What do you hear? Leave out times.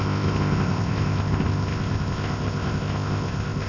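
Allis-Chalmers WD tractor's four-cylinder engine running steadily while pulling a box blade.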